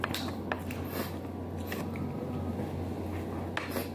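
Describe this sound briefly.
Eating with bare hands: scattered wet chewing and lip-smacking clicks and light taps of fingers on a plate, over a steady low hum.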